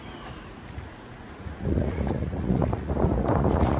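Wind buffeting the phone's microphone: quiet at first, then gusting loudly from about two seconds in.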